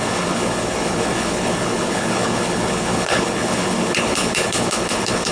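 A 20-gauge shotshell hull holding two lead balls and granular buffer being shaken to settle the buffer around the balls. There is one click about two and a half seconds in, then a run of quick light clicks, about six a second, over a faint steady room hum.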